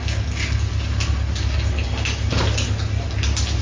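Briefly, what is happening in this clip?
Hot cooking oil crackling and spitting on a gas stove: irregular sharp pops over a steady low hum.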